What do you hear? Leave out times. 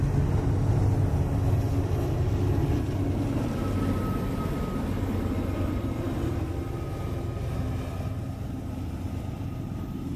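Steel coal cars of a freight train rolling past.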